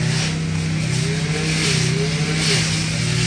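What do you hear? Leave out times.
Catfish splashing and thrashing at the water surface in a plastic barrel, in irregular short splashes. Under them runs a continuous low hum with a wavering higher tone.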